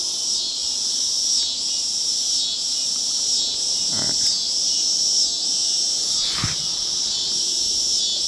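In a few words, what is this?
insects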